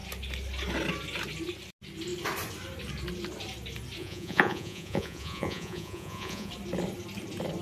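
Stone pestle (ulekan) working in a stone mortar (cobek): stone scraping and knocking on stone as chili sambal is ground, then wet mashing as boiled eggplant and tempe are pressed into the sambal, with scattered sharp knocks. There is a brief dropout about two seconds in.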